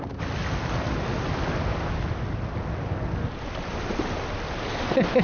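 Steady wind and sea ambience on a ship's deck, an even rushing hiss. Near the end, a short laugh of four or five quick pulses cuts in over it.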